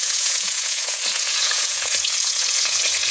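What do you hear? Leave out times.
Taki fish (spotted snakehead) sizzling steadily as they fry in hot oil in a karahi, with a metal spatula now and then turning and scraping them.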